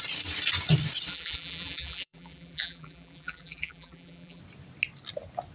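Shami kababs frying in oil on a flat griddle (tawa), sizzling and crackling. The sizzle cuts off suddenly about two seconds in, followed by a few faint scattered clicks.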